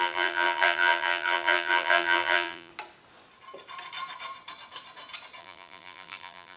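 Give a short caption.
A hand file rasps in quick repeated strokes along the edge of a forged mild-steel spatula blade clamped in a vise.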